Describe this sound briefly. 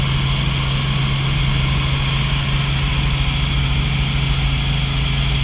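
Small helicopter in cruise flight heard from inside the cabin: a steady drone of engine and rotor with a low hum.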